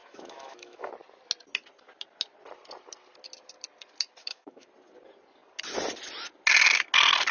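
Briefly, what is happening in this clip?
Light plastic clicks and taps as PVC model parts are handled and pinned together.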